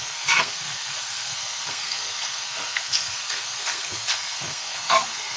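Butter sizzling in a hot frying pan: a steady hiss with a few sharp crackles and pops, the loudest about half a second in and near the end.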